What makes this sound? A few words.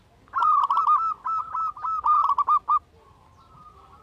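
zebra dove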